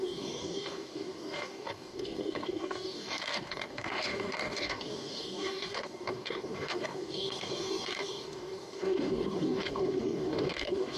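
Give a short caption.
Scuba regulator breathing underwater.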